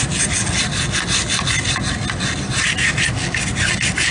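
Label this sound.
scrubbing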